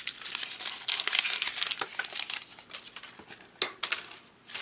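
Thin paper wrapper crinkling and tearing as it is peeled off a small toy piece by hand, the crackling thinning out after about two seconds, with one sharp click a little before four seconds in.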